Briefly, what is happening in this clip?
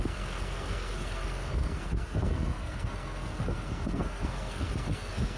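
GMC C5500 dump truck's engine idling steadily.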